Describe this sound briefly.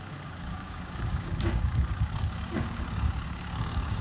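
Kubota M6240 SUH tractor's four-cylinder turbo diesel running hard under load as its front blade pushes into dirt and stumps, its note rising and falling. Several sharp knocks and cracks come through.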